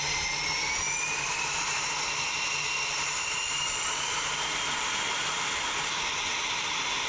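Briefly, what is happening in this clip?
Carrier aircraft turbine engines running at high power on the flight deck.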